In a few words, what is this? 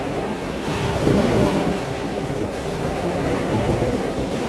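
sea waves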